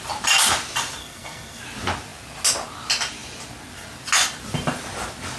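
Light, irregular clicks and clatter of small plastic toys being handled, about half a dozen taps, the clearest about half a second and four seconds in.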